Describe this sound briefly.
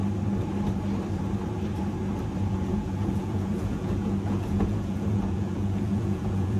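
AEG Lavamat 76850 front-loading washing machine filling during a wash: water pours into the drum and splashes onto soapy laundry as the drum turns. A steady low hum runs under the water noise.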